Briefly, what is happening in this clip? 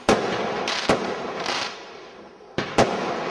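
Fireworks going off.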